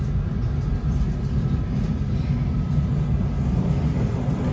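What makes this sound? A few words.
train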